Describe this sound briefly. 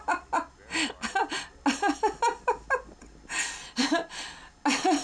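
A woman laughing hard in long fits of quick, repeated bursts, with short pauses for breath between them.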